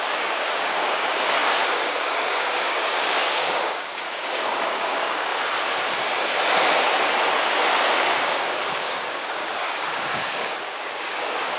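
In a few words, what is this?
ambient noise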